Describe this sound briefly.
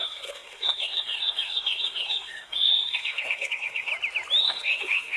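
Small songbird singing loud, rapid trills and fast runs of repeated notes, with softer twittering between phrases.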